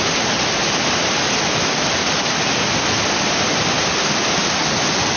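Rushing water of a fast-flowing, rain-swollen creek: a steady, even hiss.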